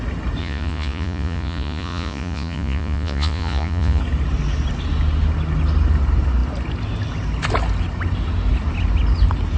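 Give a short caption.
Pond water sloshing and lapping as koi and ducklings crowd the stone edge, over a steady low rumble.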